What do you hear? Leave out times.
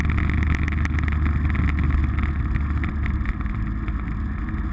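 Polaris RZR side-by-side engine running steadily under way.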